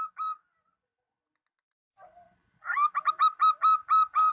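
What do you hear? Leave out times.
Female zebra dove (perkutut) calling.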